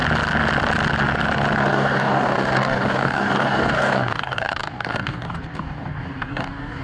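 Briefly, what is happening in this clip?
BMW F800GS parallel-twin engine running while riding a gravel track, with wind noise.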